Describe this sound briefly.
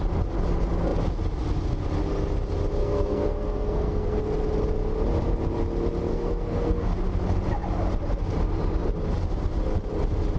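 1979 Porsche 930 Turbo's air-cooled, turbocharged 3.3-litre flat-six heard from inside the cabin at track speed.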